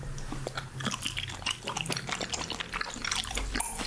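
Two people chewing gooseneck barnacle meat close to the microphone, a dense run of short mouth clicks.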